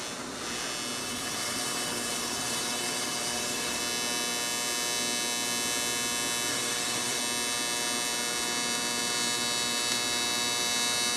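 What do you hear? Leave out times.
AC TIG welding arc on cast aluminum.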